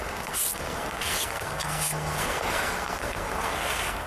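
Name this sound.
rubbing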